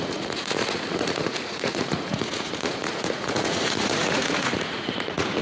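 Many fireworks and firecrackers going off at once from all directions: a dense, unbroken crackle of bangs, near and far.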